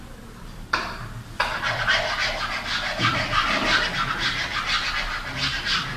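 Stylus pen scratching across the surface of an interactive whiteboard in handwriting strokes: one short stroke about half a second in, then writing almost without a break until near the end.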